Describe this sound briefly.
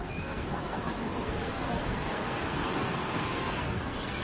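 Surf washing onto a sandy beach, with wind rumbling on the microphone.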